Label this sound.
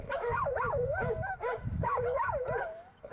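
dog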